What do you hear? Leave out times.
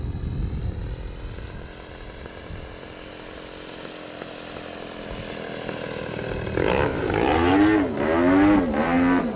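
Engine of a 50–60cc radio-controlled Edge 540T aerobatic plane, a two-stroke gas engine with propeller.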